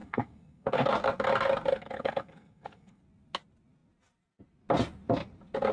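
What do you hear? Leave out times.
A plastic card pressed onto watercolour paper and dragged in short strokes to scrape wet paint away.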